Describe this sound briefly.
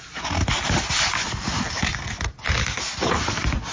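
Pages of a paperback picture book being opened and turned by hand: irregular paper rustling and crinkling with many small sharp snaps.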